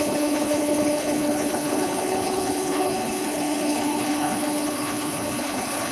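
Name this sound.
air compressor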